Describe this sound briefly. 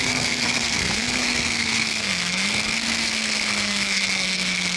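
Onboard sound of a Yamaha R1's inline-four engine at part throttle on track, its note rising and falling through gear changes.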